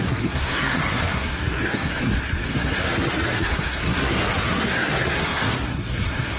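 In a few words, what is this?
ocean waves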